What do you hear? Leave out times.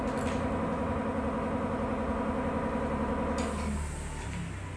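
Dental air compressor of the noisy, non-silent type running with a steady drone.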